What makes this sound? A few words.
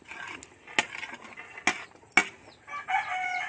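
chicken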